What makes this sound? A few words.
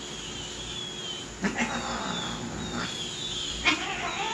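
cat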